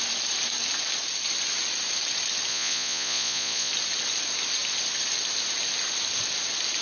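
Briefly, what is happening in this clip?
Heavy rain pouring steadily onto a waterlogged cobblestone street.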